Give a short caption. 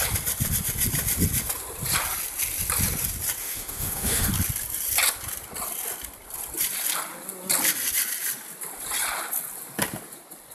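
Shallow river water rushing over rocks. Scattered splashes and the scrape and clack of a shovel digging gravel in the streambed run through it.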